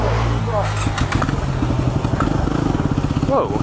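Motorcycle engine running, with a steady low rumble and a rapid even thump of firing pulses that comes up about a second in and lasts until near the end; short bits of voice over it.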